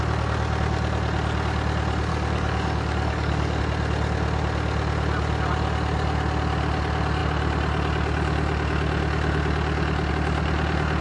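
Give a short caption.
Tractor engine running steadily at a constant speed.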